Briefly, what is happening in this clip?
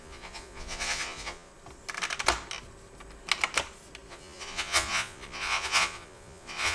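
A small screwdriver tip scraping and clicking against the plastic connector and housing of a VW Golf 5 instrument cluster as the cable plug is worked into position. The sound comes as irregular bursts of small clicks and scrapes.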